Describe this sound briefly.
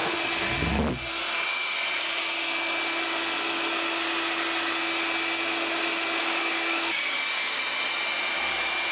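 Electric leaf blower running steadily with a constant whine, forcing air into a home-built propane pulsejet.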